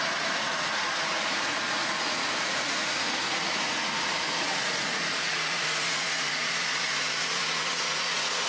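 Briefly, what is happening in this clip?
Handheld belt sander running as it sands a long curved laminated-wood piece, a loud continuous whirring.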